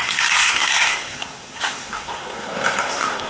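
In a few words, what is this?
toy car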